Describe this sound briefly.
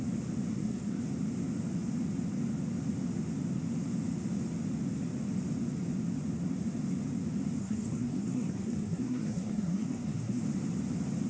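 Steady low rush of a waterfall and fast river water pouring over the falls.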